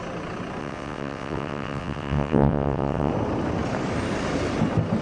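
Vans driving past close by: engine and tyre noise, with louder low rumbles about two and a half and again about five seconds in.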